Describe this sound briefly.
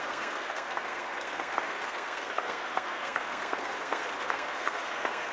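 Applause from the members of parliament.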